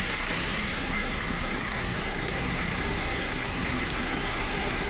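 Hyundai Genesis 2.0 Turbo's turbocharged four-cylinder engine idling steadily after a head gasket replacement, which the owner takes to be running fine.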